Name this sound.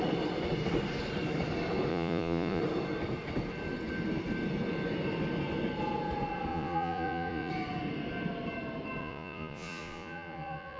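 train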